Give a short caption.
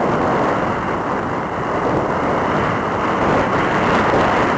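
Wind rushing over the microphone of a camera mounted on a powered glider in flight. It is a loud, steady roar that swells and eases slowly as the glider turns.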